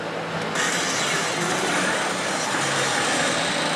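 Dense din of a pachislot hall: the hiss and clatter of many machines with a steady low tone underneath, growing suddenly louder and fuller about a second in.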